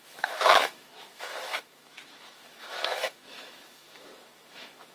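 Hands running through a long body-wave wig's hair, a few faint rustling swishes.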